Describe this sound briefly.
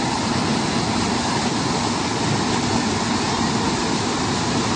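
Water rushing over small stepped cascades in a stone channel: a steady hiss.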